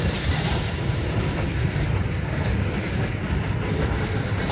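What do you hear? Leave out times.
Loaded ethanol tank cars rolling past, their steel wheels making a steady rumble on the rails.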